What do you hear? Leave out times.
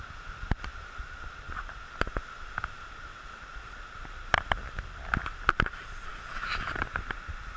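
River rapid in flood, whitewater rushing steadily over boulders.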